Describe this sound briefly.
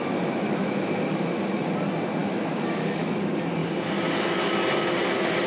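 Steady airport apron noise around a parked airliner: a continuous rumble with a steady whine and several held tones from aircraft and ground equipment.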